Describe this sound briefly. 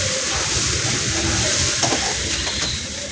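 A steel spatula stirring and scraping rice and lentils frying in a nonstick pan, with a light sizzle and scattered scraping clicks.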